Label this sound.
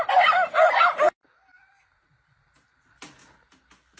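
dog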